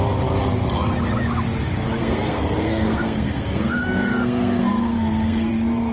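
Engines of several passenger cars revving and running hard together as they race round a dirt track. Their pitches rise and fall over a heavy rumble, and the sound eases off a little near the end.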